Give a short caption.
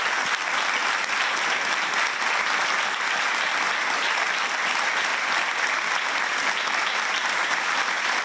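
Sustained applause, many hands clapping in a dense, even patter that holds steady without a break.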